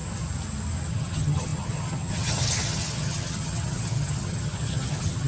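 A steady low engine rumble that grows louder about two seconds in and then eases, under a constant thin high whine.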